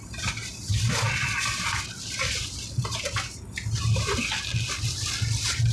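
Drinking from a glass bottle: a series of gulps and swallows with the liquid sloshing in the bottle.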